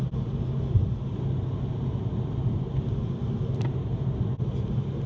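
Steady low drone of a car's engine and road noise heard inside the cabin while driving.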